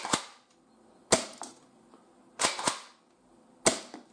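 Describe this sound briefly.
Spring-powered airsoft shotgun being cocked and fired over and over, firing 0.20 g BBs at about 110 m/s.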